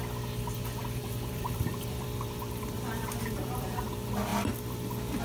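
Aquarium air pump humming steadily, with water trickling and bubbling in the tank. A short click right at the start and a sharp, louder knock about four and a half seconds in.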